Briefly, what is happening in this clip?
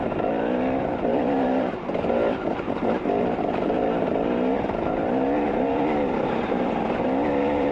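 Dirt bike engine revving up and down without a break, its pitch climbing and falling as the throttle opens and closes, with brief dips in level now and then.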